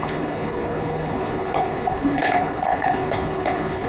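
Steel spoon scraping the ground chana dal paste out of a steel mixer-grinder jar, clinking against the metal. A run of about six sharp clinks comes in the second half.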